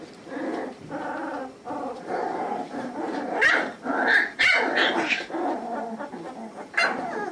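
A litter of three-week-old Cane Corso puppies whining and yelping in a run of short pitched cries. A few louder, sharper yelps come around the middle, and one more near the end.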